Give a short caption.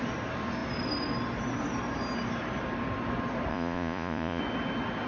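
N700-series Shinkansen train rolling slowly along the platform and coming to a stop: a steady running noise with a low hum and faint high-pitched whines over it.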